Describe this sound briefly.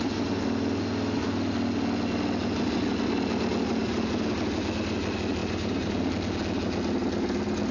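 1995 Yamaha XV1100 Virago's air-cooled V-twin engine idling steadily.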